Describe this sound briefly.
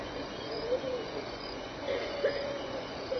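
Crickets chirping steadily at night in a high, evenly repeating pulse.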